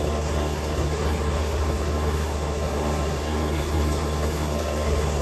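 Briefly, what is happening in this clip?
Kubota BX2380 sub-compact tractor's three-cylinder diesel running steadily, driving a front-mounted Kubota BX2816 snowblower as it throws snow.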